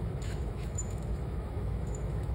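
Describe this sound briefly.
A few light metallic clicks and clinks of small metal engine parts being handled, over a faint steady hum.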